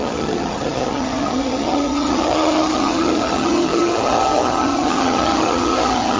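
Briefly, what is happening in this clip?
Naturally aspirated 454 cubic inch LS7 V8 running on an engine dyno.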